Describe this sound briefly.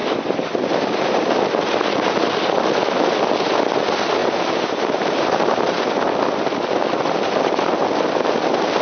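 Wind blowing across the microphone of a roof-mounted camcorder on a moving car: a steady rushing noise with fine crackling from the buffeting.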